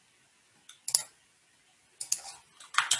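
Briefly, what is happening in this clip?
Computer keyboard typing in several short bursts of rapid keystrokes, with separate single clicks in between.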